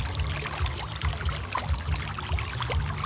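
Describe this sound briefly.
Pond water splashing and lapping, with many small irregular splashes over a low, uneven rumble; a thin steady high tone sits above it.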